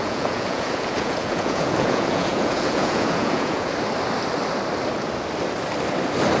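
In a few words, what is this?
waves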